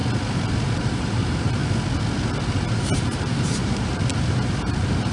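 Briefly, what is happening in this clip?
Car engine idling, a steady low hum heard from inside the cabin of the stopped car.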